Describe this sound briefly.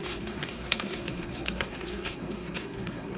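Thin plastic packaging crinkling and crackling in irregular sharp bursts as a strip of small sealed bags of diamond-painting drills is unrolled and pressed flat by hand.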